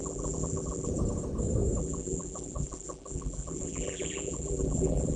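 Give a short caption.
Steady high-pitched chirring of crickets and other night insects.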